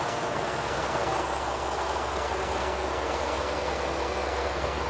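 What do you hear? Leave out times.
Ihara Railway IRT355 single-car diesel railcar's engine idling, a steady low hum.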